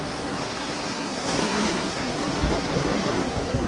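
Shallow surf washing over the sand, a steady rushing hiss, with a few short low thumps late on.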